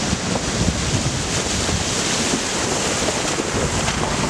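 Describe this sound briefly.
Loud, steady rushing noise with wind buffeting the microphone.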